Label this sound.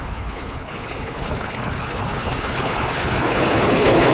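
freight train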